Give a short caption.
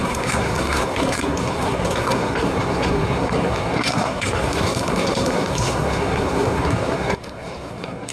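Close-miked chewing of sauce-coated fried chicken: steady wet mouth sounds with many small crunches and clicks.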